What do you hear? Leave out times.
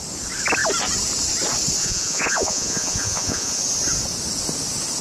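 Several short bird calls, scattered.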